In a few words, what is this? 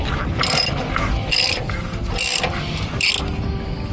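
ratchet wrench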